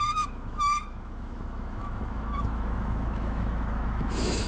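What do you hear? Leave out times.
Steady wind, tyre and street noise from a bicycle ride.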